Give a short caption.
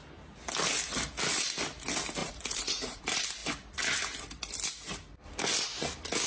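A rubbery connected-ball stress toy squeezed over and over in the fingers, a quick run of short squishing sounds.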